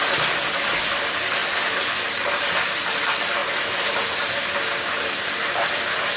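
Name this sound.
knife chopping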